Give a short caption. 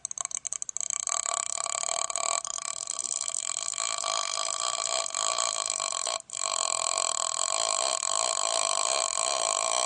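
A man holding one very low sung note with his mouth open: the deep morning voice of someone just woken.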